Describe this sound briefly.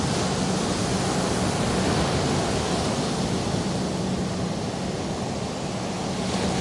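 Atlantic Ocean surf washing onto a sandy beach.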